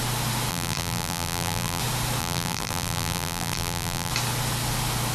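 Computer mouse clicking a few separate times, with a quick double click about two and a half seconds in, over a steady low electrical hum.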